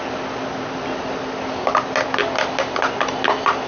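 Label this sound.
knife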